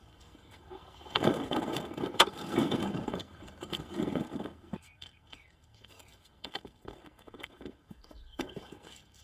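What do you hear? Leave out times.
Pepper plants rustling and picked bell peppers being handled during harvesting, in several bursts of rustling.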